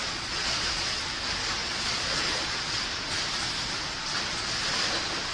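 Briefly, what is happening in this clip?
Snack-food production line machinery running: a steady, even din with a strong high hiss and no distinct strokes or changes.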